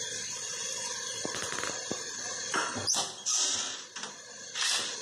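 Kitchen handling sounds as a plastic bowl of curd is emptied into an aluminium pressure cooker: a quick run of small clicks, then a few sharper knocks.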